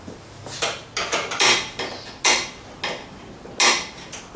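Metal bicycle parts and bolts clinking and knocking together as a seat brace is fitted to a recumbent bike frame: a string of irregular sharp clinks with short ringing tails, the loudest about one and a half seconds in and again near four seconds.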